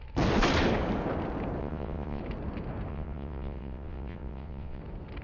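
A single loud blast that dies away over about two seconds.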